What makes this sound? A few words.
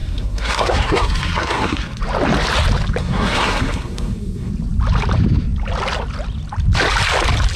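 water splashing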